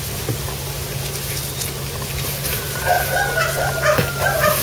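Five-week-old puppies giving small high-pitched whines and yips while play-wrestling, starting about three seconds in.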